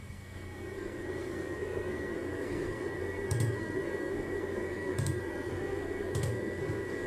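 TerraMaster F2 NAS cooling fan, miked close to the rear of its aluminium case, spinning up to its maximum setting about half a second in: a steady rushing with a high whine on top, which cuts off near the end. A few sharp clicks sound over it.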